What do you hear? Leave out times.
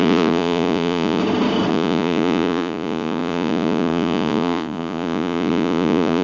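Several saloon race car engines running together at idle, with the revs rising briefly now and then as they are blipped.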